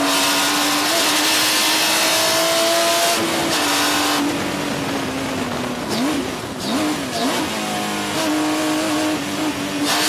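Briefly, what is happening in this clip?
Porsche 996 GT3 Cup race car's flat-six engine under racing load. Its pitch climbs.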